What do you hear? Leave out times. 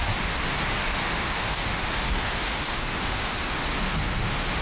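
Heavy rain pouring steadily onto a flooded concrete yard and corrugated roofs, a constant hiss of water.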